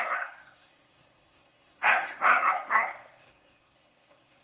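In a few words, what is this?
dog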